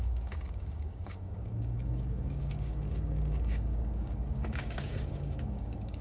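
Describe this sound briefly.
Mint plants being handled and cut: scattered short crackles and snaps of stems and leaves over a steady low rumble.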